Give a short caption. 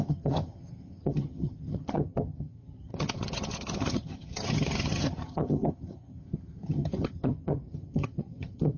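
A deck of cards being shuffled by hand: a run of card flicks and snaps.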